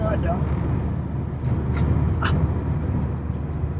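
Steady low rumble of an idling engine, with two short light clicks about two seconds in, half a second apart, as the plastic cap is lifted off a truck's power steering reservoir.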